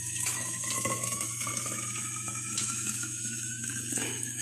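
Freshly boiled water poured in a steady stream from an aluminium kettle into a vacuum flask, the pitch of the filling rising steadily as the flask fills.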